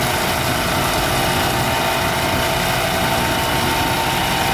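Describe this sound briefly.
Homemade lapidary polishing machine's electric motor running steadily, spinning its sanding drum with no stone against it: a constant hum with a few steady tones.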